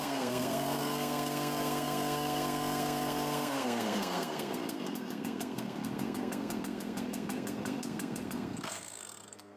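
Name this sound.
string trimmer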